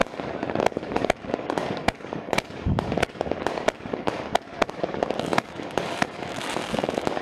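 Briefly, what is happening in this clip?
Consumer firework cake (box) going off close by: rapid, irregular crackling and banging shots.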